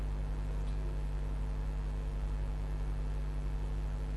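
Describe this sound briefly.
Steady electrical mains hum with a faint whir, unchanging throughout.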